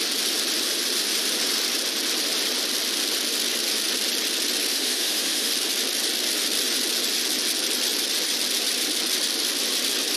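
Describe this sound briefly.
Funny car drag-racing engines running at idle: a loud, steady roar that holds unchanged throughout, with no revving.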